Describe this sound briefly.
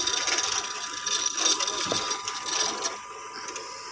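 Manual chain hoist being worked by hand.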